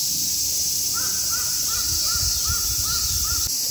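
Shoebill clattering its bill: a run of about eight claps, roughly three a second, starting about a second in and stopping near the end.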